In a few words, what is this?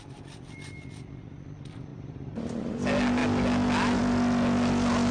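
hand saw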